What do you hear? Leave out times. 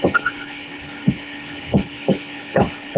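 Dry-erase marker writing on a whiteboard: a string of short, irregularly spaced taps and small squeaks as the letters are stroked, over a faint steady hum.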